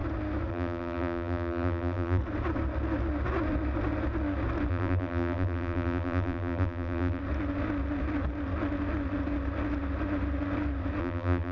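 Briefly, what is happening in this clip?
Racing hydroplane's engine running flat out at a steady high speed, heard from onboard. Its pitch wavers slightly over a heavy low rumble.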